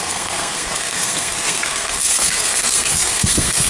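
An animal's sounds with scattered clicks and knocks, busier in the second half, and one sharp knock about three and a half seconds in.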